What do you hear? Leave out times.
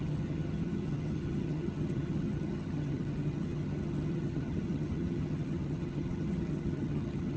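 Steady low drone of a Boeing 737-800 airliner's CFM56 jet engines, with faint steady whines above it and no change in level.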